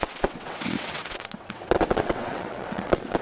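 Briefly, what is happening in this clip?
Fireworks going off: a dense, continuous crackle of many sharp pops and small bursts.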